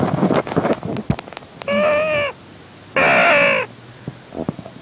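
Two drawn-out crow caws, each lasting about two-thirds of a second with a short gap between them; the second is louder. Before them come scattered rustling and clicks of hide netting and gun handling.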